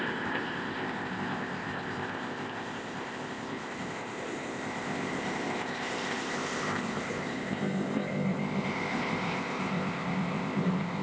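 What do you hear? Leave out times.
Diesel multiple unit in South West Trains livery pulling out close past the platform.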